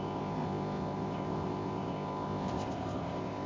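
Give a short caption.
Challenger MT765C tracked tractor's diesel engine running steadily under load while pulling a plough, heard from inside the cab.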